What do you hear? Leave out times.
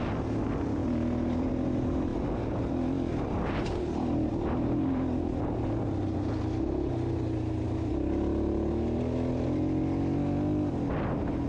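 A motor vehicle's engine running close by, its pitch repeatedly rising and falling as the throttle opens and eases.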